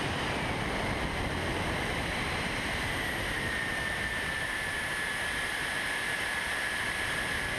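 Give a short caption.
Wind rushing over the onboard camera's microphone of an RC model plane in flight, with a high motor and propeller whine.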